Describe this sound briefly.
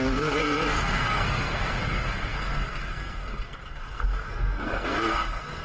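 Two-stroke 250cc enduro motorcycle engine revving hard on a trail ride, its pitch climbing and falling again and again as the rider gets on and off the throttle, with wind rushing over the helmet-mounted microphone.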